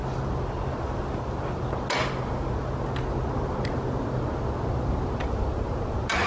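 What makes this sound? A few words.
motorcycle engine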